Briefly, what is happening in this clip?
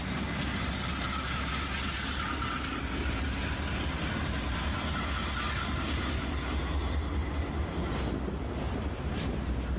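Norfolk Southern diesel freight train passing directly below.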